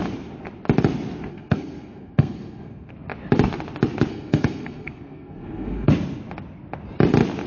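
Fireworks display: aerial shells bursting in a dozen or so irregular sharp bangs, some in quick pairs, the loudest about five and a half seconds in.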